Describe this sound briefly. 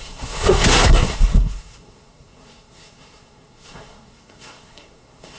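Scattered light crackles and taps.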